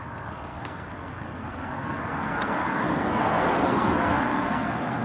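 Rushing tyre and wind noise from a bicycle rolling along a concrete sidewalk, swelling about one and a half seconds in as the bike picks up speed, then easing slightly.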